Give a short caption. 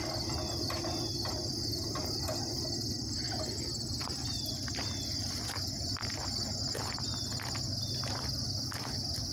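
Steady high-pitched chorus of insects, with footsteps crunching on gravel and scattered sharp clicks.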